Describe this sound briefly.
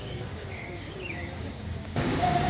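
Birds chirping: a scatter of short, sweeping calls over a faint low outdoor rumble.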